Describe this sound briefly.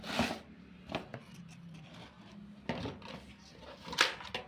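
Cardboard toy-car box with a plastic window being handled and opened: irregular taps, scrapes and rustles of card and plastic.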